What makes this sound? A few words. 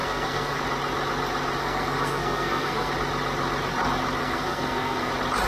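farm machinery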